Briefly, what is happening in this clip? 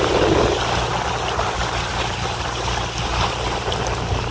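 A sailing yacht's engine drones steadily while the boat motors over calm water, with water washing past and wind on the microphone.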